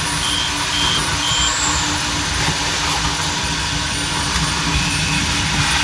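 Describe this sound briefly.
Vacuum cleaner running with a steady hiss as its nozzle is worked over a car's interior and floor carpet.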